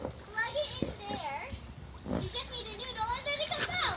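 Young children's voices at play: high-pitched, wavering cries and calls without clear words.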